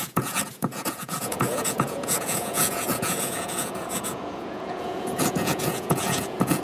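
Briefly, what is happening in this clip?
Ballpoint pen scratching across paper, writing in quick strokes with frequent small taps and clicks of the tip.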